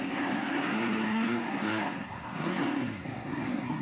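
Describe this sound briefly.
Rock-crawling race buggy's engine revving up and down in bursts as it climbs over boulders.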